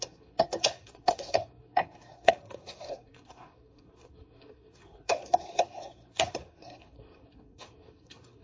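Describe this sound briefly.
Close-up chewing and crunching of powdery blended ice, in three bursts of crackly crunches.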